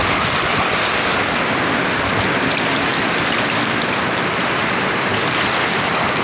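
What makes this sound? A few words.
waves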